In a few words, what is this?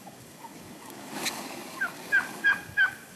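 wild turkey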